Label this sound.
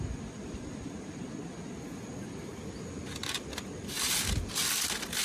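pebbles in sieve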